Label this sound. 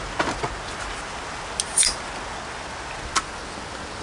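frying sausages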